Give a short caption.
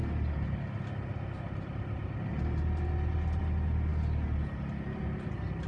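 Alexander Dennis Enviro400 double-decker bus heard from inside the upper deck while driving: a steady low engine and drivetrain drone that steps up and down in pitch as the bus changes speed. Body rattles run under it.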